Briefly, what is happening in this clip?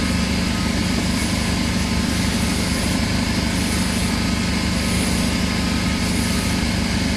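A steady machine hum runs throughout.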